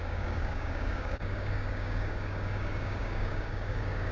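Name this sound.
motorcycle engine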